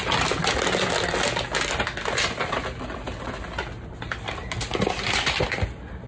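Plastic bag of shredded cheese crinkling and rustling as handfuls are pulled out, a dense run of crackles and small clicks that stops about five and a half seconds in.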